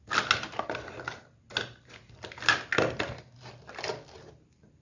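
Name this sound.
plastic toys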